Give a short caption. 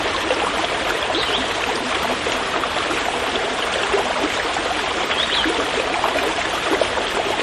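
Steady running water like a flowing stream.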